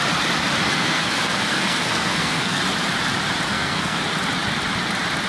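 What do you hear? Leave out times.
A mass of 4-inch black plastic shade balls pouring out of a trailer and clattering down a reservoir's lined bank into the water: a dense, steady clatter that eases slightly over time.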